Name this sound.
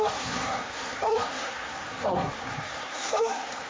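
dog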